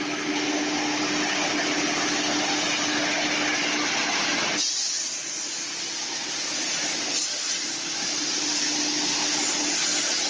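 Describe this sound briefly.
Wood hammer mill and its centrifugal blower running, a loud steady whirring with a hum under it, broken by a few sharp knocks.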